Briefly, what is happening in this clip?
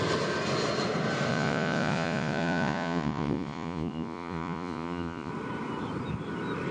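Engine drone of an airplane passing overhead.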